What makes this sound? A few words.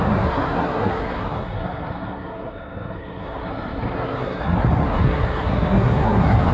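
wind noise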